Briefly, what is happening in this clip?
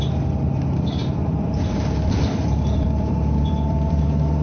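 Inside a moving NABI 45C-LFW city bus: a steady low engine drone with a faint whine that rises and falls as the bus speeds up and slows, shifting pitch a few times as it changes gear. Scattered rattles and clicks come through over it.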